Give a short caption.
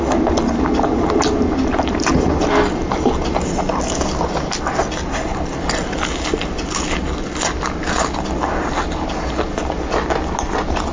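Close-up eating sounds: steady chewing and small wet mouth clicks.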